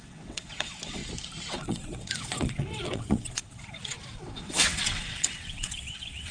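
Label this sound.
water splashing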